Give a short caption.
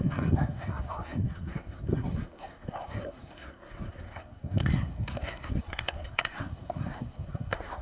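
People talking indistinctly over a low, uneven rumbling noise.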